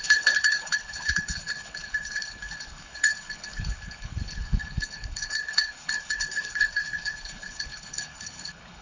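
A hunting dog's collar bell jingling without a break as the dog moves about, then stopping abruptly near the end. Low rumbling comes in around the middle.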